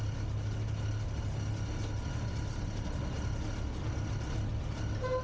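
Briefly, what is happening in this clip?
Class 31 diesel-electric locomotive's English Electric V12 engine running steadily under way, heard inside the cab as an even, deep drone.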